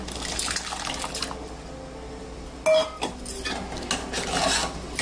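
Cooked dal water being poured into sambar in a metal kadai, then a metal ladle stirring and scraping the pan, with one sharp metal clink about halfway through.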